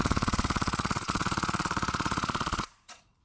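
Airsoft submachine gun firing one long full-auto burst, a fast steady rattle of shots lasting about three seconds and cutting off suddenly, followed by a click or two.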